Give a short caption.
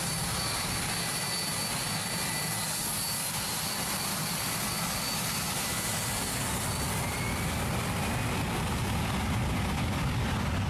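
Jet engines at high thrust.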